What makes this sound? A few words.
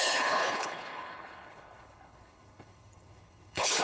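revolver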